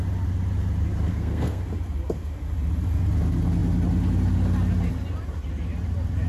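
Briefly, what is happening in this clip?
Rock-crawler buggy's engine revving in repeated surges as it climbs a rock ledge, the pitch rising and falling with the throttle and dropping off briefly a few times between pushes.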